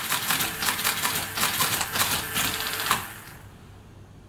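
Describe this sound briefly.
SCM Hamann Automatic 505 electromechanical calculator doing a multiplication: a string of sharp key clicks as the numbers are entered.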